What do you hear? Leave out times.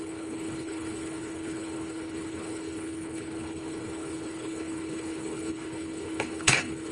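Steady electrical hum with a few fixed tones.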